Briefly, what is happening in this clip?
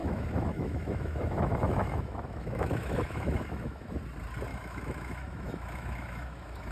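Telehandler diesel engine running, its speed rising and falling as the hydraulic boom is raised and telescoped out.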